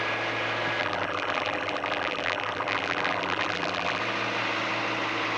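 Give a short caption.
Tractor loader's engine running steadily.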